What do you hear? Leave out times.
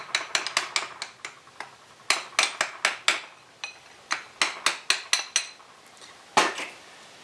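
A hammer taps a copper drift held against a gear on a shaft inside a lathe feed gearbox, driving the gear off the shaft.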